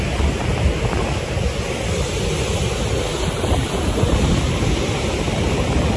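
Fast river water rushing through rapids below a waterfall, a steady roar, with wind buffeting the microphone.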